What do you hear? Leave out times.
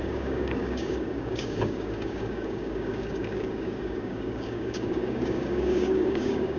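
A vehicle drives along a forest road with steady engine and road noise.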